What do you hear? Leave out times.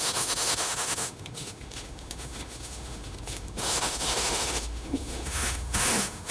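Bricklaying: a steel trowel scraping wet mortar and bricks being pressed and shifted into the mortar bed, a string of rough scrapes.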